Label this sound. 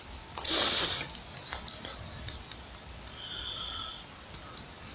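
ambience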